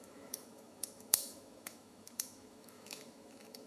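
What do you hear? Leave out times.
Sporadic small metallic clicks, ticks and a short scrape from hand tools working at the retaining clips of a lock cylinder while it is being dismantled. The few louder clicks are sharp and isolated.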